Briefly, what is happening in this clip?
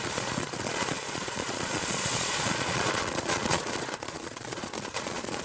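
ARS 'Nit de Sant Joan' fountain battery burning: a steady rushing hiss of spraying sparks with crackling.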